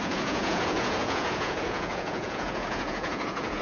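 Steam train running past close by, a loud steady rush with rapid rail clatter.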